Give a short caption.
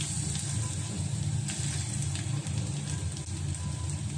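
Tempering of seasoning seeds, dried red chillies and curry leaves sizzling in hot oil in a small steel pot, with small pops.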